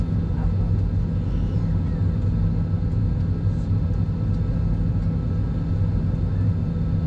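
Steady low drone of an airliner's jet engines and cabin air while taxiing, heard from inside the cabin.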